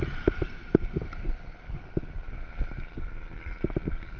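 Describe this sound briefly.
Wind buffeting the microphone of a bicycle-mounted camera while riding over a concrete road, with frequent knocks and rattles from the bike and its mount on the road joints.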